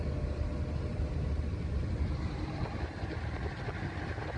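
Car on the move, heard from inside the cabin: a steady low rumble of engine and road noise.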